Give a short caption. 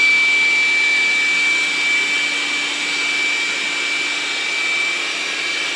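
Dreametech D10 Plus robot vacuum running as it cleans a hard floor.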